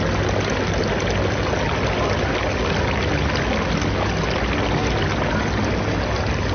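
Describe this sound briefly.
Decorative garden water fountains running: water pouring and trickling steadily into their basins, over a low steady hum.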